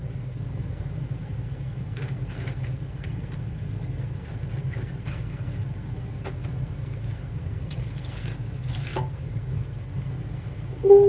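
Light kitchen handling sounds, scattered clicks, rubbing and a clatter of dishes or utensils, over a steady low hum. Near the end a cat meows loudly, one long call that drops in pitch as it ends.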